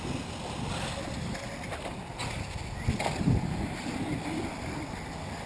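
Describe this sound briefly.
Wind buffeting the microphone with a low rumble, over the faint running of 1/8-scale electric RC buggies on the track.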